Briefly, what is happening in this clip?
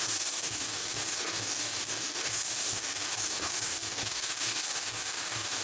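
Mutton in green chilli, coriander and mint masala sizzling in oil in a frying pan while a spatula stirs it through, a steady hiss with a few sharp taps of the spatula on the pan.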